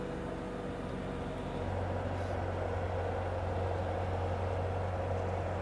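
Skid-steer loader engine running steadily while it carries a heavy strapped stack of kiln-dried slabs on its forks, its low hum growing louder about two seconds in.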